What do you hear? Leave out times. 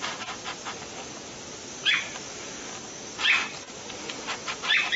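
Swallow-tailed manakin calling.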